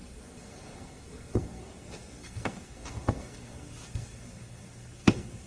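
A handful of sharp, irregular taps and knocks over low room noise, the loudest about five seconds in.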